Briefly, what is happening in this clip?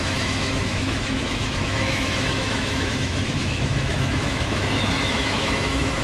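Canadian Pacific freight cars rolling past close by: a steady rumble of steel wheels on rail with faint, irregular clacking.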